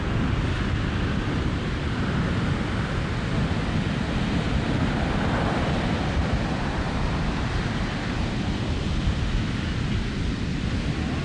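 Wind buffeting the microphone over the steady wash of ocean surf, a continuous rushing noise with a heavy low rumble.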